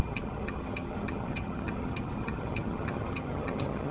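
Semi-truck cab: the diesel engine running steadily while the turn signal ticks about three times a second, stopping near the end as the turn is completed.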